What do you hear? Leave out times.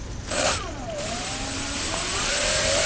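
Electric motor and propeller of a GWS Formosa foam RC plane spooling up for takeoff.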